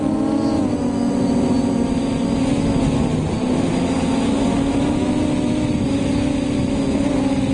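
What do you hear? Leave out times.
A custom-built F330 quadcopter's brushless motors and propellers buzzing in flight, heard from the onboard camera, their pitch wavering up and down with throttle, over a rush of wind noise.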